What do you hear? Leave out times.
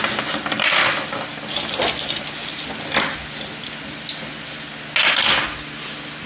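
Small plastic and metal pressure-washer nozzle tips and hose fittings shaken out of a mesh bag and set down on a wooden surface: a handful of separate short clatters and rattles.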